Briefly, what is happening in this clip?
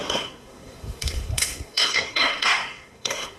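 Two metal serving spoons clinking and scraping against a bowl as a farfalle pasta salad is tossed, in irregular clusters of short clinks.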